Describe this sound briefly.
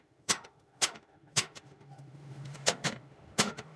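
Hammer striking a handled chisel that is cutting through an iron sheet.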